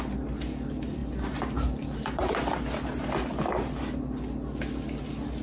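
Gloved hands massaging seasoned pork shoulders in a disposable aluminium pan: quiet wet handling sounds, with two brief louder ones about two and a half and three and a half seconds in, over a steady low hum.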